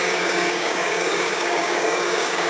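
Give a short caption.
Immersion blender running steadily as it purées carrot and potato soup in the pot.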